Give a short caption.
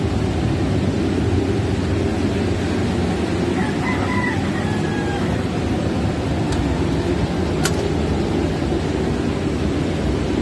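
Generator set's engine running with a steady low drone.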